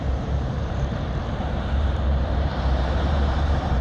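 Steady low rumble of a moving road vehicle, with road and wind noise over it.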